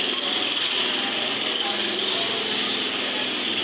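Loud street noise in a busy lane: voices mixed with a small motorcycle engine running. It starts and stops abruptly.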